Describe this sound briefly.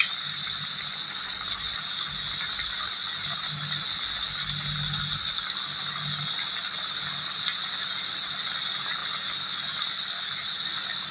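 Potato patties frying in hot oil in a pan: a steady sizzle that grows louder as more patties go in.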